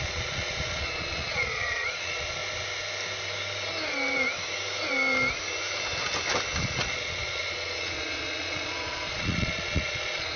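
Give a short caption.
Hydraulic pump of a 1:5 scale radio-controlled Menzi Muck A91 walking excavator whining steadily.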